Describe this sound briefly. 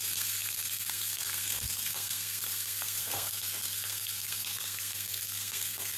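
Slices of ham frying in a nonstick pan: a steady sizzle with scattered small pops and crackles, over a steady low hum.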